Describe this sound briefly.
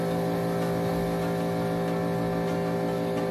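1800 W electric pressure washer running steadily, its pump motor humming at one unchanging pitch under the hiss of the high-pressure water jet.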